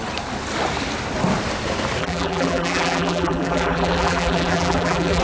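Dragon boat paddles dipping and splashing in the water as the crew paddles slowly, with a few sharper splashes and a low rumble of wind on the microphone.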